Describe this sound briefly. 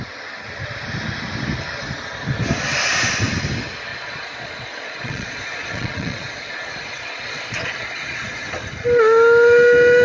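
Austerity 0-6-0 saddle-tank steam locomotive 68067 pulling away with a train, its exhaust beats sounding unevenly throughout.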